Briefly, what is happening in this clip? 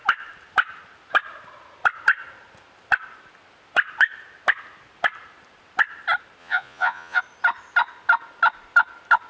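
Turkey yelping.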